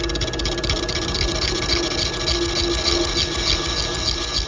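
Chisel held on the tool rest cutting the shoulder of a pine table leg spinning on a wood lathe that is running in reverse: a rapid, steady chatter of the cutting edge against the turning wood.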